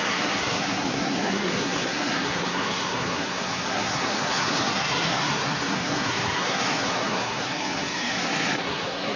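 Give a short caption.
City street traffic.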